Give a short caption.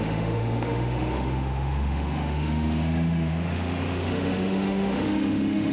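Heavy diesel truck engine of a B-double semi-trailer working under load as it pulls away, its low note rising as it gains speed, with a faint high whistle over it.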